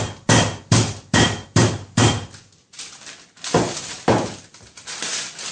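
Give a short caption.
Flat meat pounder striking a thin slice of pork loin between sheets of baking paper on a chopping board.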